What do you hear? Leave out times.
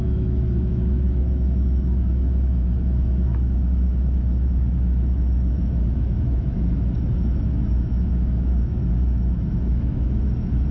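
Inside the cabin of a Fokker 100 taxiing: its rear-mounted Rolls-Royce Tay turbofan engines at low taxi power make a steady low drone, with faint high whining tones over it.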